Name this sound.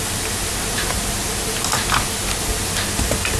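computer keyboard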